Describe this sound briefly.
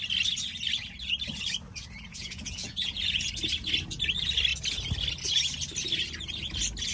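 Budgerigars chirping and chattering without a break.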